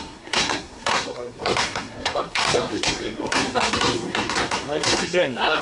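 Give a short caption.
Jiu-jitsu belts lashing a newly promoted student's back as he walks a belt-whipping gauntlet.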